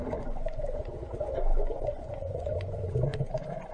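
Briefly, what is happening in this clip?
Underwater sound heard through a camera's waterproof housing.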